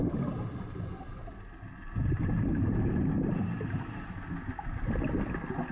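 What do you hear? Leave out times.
Muffled underwater sound picked up by a submerged camera.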